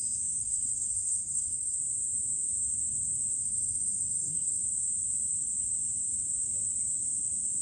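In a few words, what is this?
insects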